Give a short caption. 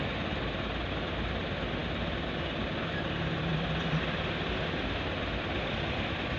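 Traffic jam noise heard from inside a car: engines idling and running steadily.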